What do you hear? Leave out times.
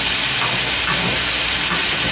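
Shrimp sizzling steadily in melted butter in a nonstick frying pan, with scattered light clicks of metal tongs against the pan as the shrimp are turned.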